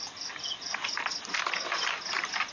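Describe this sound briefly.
Computer keyboard keys clicking in irregular taps as text is typed.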